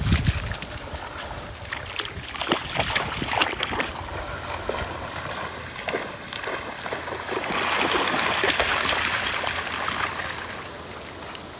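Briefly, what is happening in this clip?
Dogs splashing in a shallow dam: scattered faint splashes in the water.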